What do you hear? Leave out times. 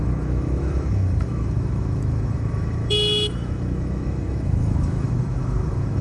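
TVS Raider 125 motorcycle's single-cylinder engine running steadily while riding, with road and wind noise.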